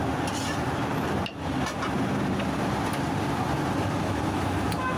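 A knife slicing button mushrooms on a wooden chopping board, giving a few irregular soft knocks, over a steady rushing background noise.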